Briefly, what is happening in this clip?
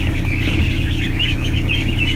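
A flock of ducklings and goslings peeping constantly, many short high peeps overlapping.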